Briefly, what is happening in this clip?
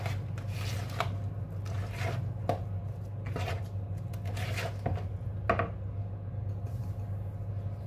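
Wire whisk stirring a thick semolina batter in a plastic mixing bowl, with irregular clicks and taps of the whisk against the bowl, over a steady low hum.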